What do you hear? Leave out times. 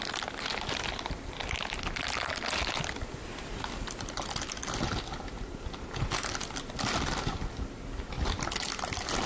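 Silicone scrubbing gloves with rubber bristles rubbed and brushed against a microphone's metal grille: dense, irregular scratchy clicking and crackling that swells and eases in waves.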